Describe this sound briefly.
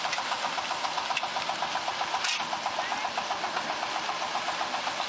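Concrete mixer running, its drum turning, with a steady mechanical drone that pulses fast and evenly.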